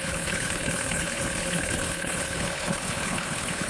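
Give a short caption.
Mitsubishi 4M40 four-cylinder diesel engine idling steadily, running to circulate flush water through its cooling system.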